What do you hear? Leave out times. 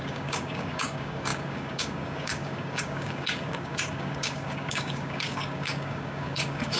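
Someone chewing sauce-dipped fried chicken.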